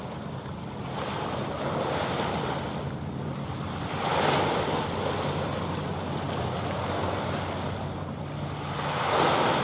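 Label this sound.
waves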